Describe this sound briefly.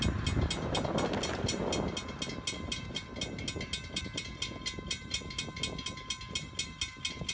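Railroad grade-crossing warning bell ringing in rapid, even strokes while the crossing gates lower, signalling an approaching train.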